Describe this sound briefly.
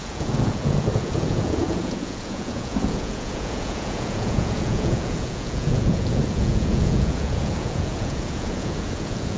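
Thunderstorm: steady rain with gusts of wind, and thunder rumbling several times in low swells.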